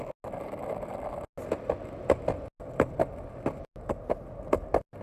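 Penny board's small plastic wheels rolling over pavement with a steady rumble. After about a second and a half, sharp clacks come in quick pairs as front and back wheels cross cracks in the sidewalk. The sound drops out abruptly several times.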